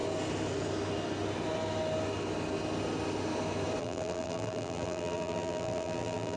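Flatbed CNC cutting machine running: a steady blower-like rush with a held whining tone, as from the suction of its vacuum hold-down table, while the cutting head works on a PP hollow sheet.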